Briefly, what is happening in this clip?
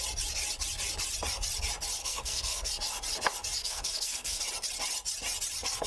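A few sharp knocks as a wooden handle is seated on a sword's tang.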